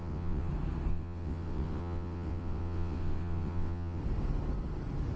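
Motorcycle engine running steadily while riding at road speed, with a steady rush of wind noise over it.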